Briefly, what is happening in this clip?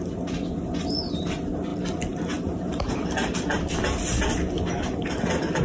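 Chihuahua licking and chewing soft wet food from a hand: faint, irregular wet smacking clicks.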